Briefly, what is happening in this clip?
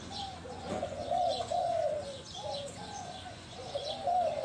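Spotted dove cooing over and over in short arched phrases, one phrase after another with brief gaps. Small birds chirp faintly and high-pitched behind it.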